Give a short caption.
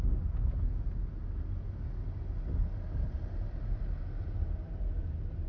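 Car driving at low speed: a steady low rumble of engine and tyre noise.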